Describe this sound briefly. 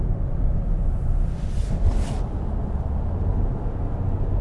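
Inside the cabin of a 2018 Toyota Camry XSE V6 under light throttle, accelerating gently: a steady low rumble of engine and tyre noise.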